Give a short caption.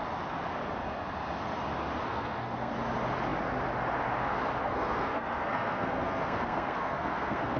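Steady dual-carriageway traffic noise from passing cars and lorries.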